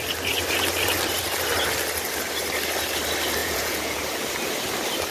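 Strong wind rushing on the microphone, a steady noisy buffeting with a low rumble that eases off about four and a half seconds in.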